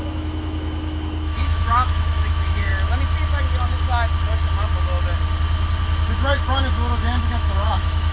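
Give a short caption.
Side-by-side UTV engine idling and running low and steady as the machine crawls down a rock drop in a creek bed.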